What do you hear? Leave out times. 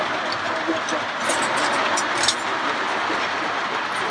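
OO gauge model train running along the layout track: a steady rolling hum from the locomotive and coach wheels, with a few light clicks as the wheels pass over rail joints.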